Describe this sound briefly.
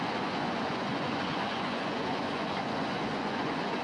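A steam-hauled excursion train on the move, a steady, unbroken train noise with no let-up or change.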